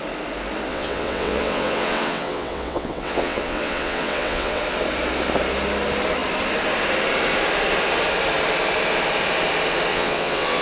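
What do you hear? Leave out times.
Wind and road noise inside a moving vehicle: a loud, steady rushing hiss with the engine running underneath.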